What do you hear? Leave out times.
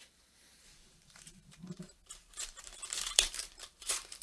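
Foil trading-card pack being torn open and its wrapper crinkled, with cards sliding against each other.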